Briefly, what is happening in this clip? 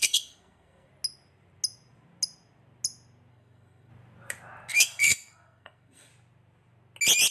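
Fischer's lovebird singing a long, rapid chattering trill.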